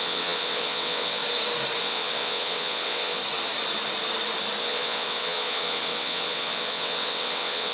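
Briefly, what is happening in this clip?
Parrot AR.Drone quadcopter in flight, its four electric motors and propellers whirring with a steady high whine. The pitch wavers briefly a few times as the drone manoeuvres.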